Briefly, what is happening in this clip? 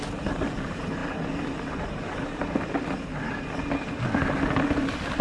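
Mountain bike rolling along a dirt singletrack: knobby tyres running over packed dirt and leaves, with frequent clicks and rattles from the bike as it bumps over the trail.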